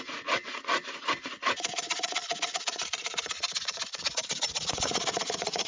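Folding bow saw cutting through a fallen log: rhythmic back-and-forth strokes, slow at first, then much quicker from about one and a half seconds in.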